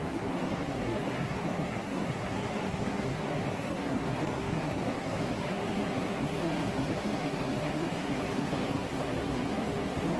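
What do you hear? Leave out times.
Snowmelt-swollen mountain river rushing over boulders in whitewater rapids, a steady, loud roar of water.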